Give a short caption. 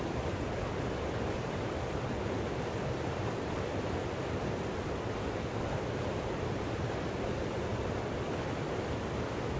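Fast river rushing over rocks, a steady, unbroken whitewater rush with no pauses or changes.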